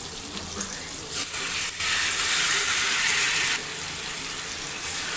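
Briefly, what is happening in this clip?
Melted butter sizzling in a hot pan on a low flame.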